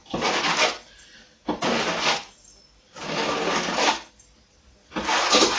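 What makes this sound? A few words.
plastering trowel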